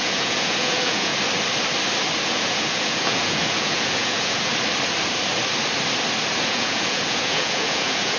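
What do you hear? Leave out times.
Waterfall pouring into a rock pool: a steady, unbroken rush of falling water, with a thin, steady high-pitched whine above it.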